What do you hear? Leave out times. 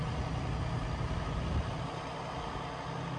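Semi truck's diesel engine running steadily at low speed while the rig manoeuvres to park.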